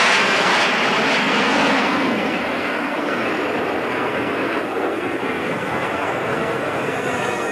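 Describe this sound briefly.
Formation of Sukhoi Su-27 fighters passing overhead, the broad noise of their twin turbofan jet engines.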